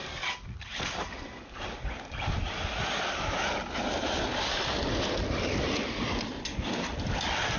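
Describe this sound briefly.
Electric RC buggy being driven hard over dirt and gravel: its motor whines in rising bursts as it accelerates, and its tyres scrape and skid across the loose ground in repeated surges.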